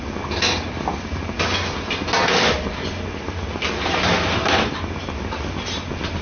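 A few short, faint scrapes and knocks, the loudest about two and a half seconds in, as a large round of rolled yufka dough is slid onto a floured, upturned baking tray inside the oven, over a low steady hum.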